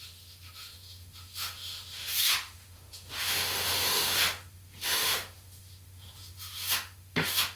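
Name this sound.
scraper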